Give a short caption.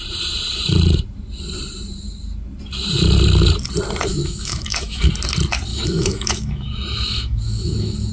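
Bernese Mountain Dog snoring as it falls asleep.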